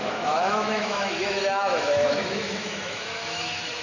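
Small brushed electric motors of micro RC aircraft whining, their pitch rising and falling as the throttle changes.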